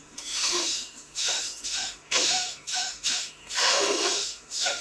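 Wooden spatula stirring fine vermicelli as it roasts in ghee in a nonstick wok: a run of soft scraping, rustling strokes, about one and a half a second.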